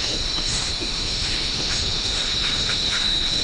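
A steady high insect trill, with a few faint scuffs.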